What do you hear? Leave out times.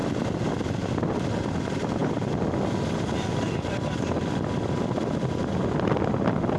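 Steady rumble of a moving open vehicle on the road, with wind buffeting the microphone.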